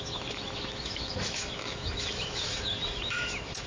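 Small birds chirping in the background, many short quick chirps, with a couple of short sharp clicks, the louder one near the end.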